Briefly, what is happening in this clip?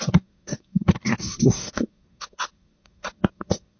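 Stylus scratching and rubbing on a drawing tablet in quick strokes as handwriting is erased.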